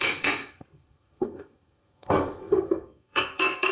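Hammer blows knocking the wooden staves of a freshly raised bucket down level, each a sharp knock with a short ringing clink. Three quick blows at the start, a few lighter knocks in the middle, then another quick run of blows, about four a second, near the end.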